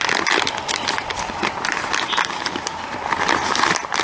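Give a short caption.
Clear plastic zip bag crinkling and rustling in irregular bursts as hands open it and pull out a switch with a coiled cable.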